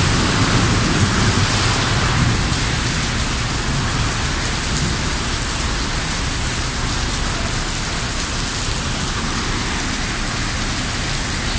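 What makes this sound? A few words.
rain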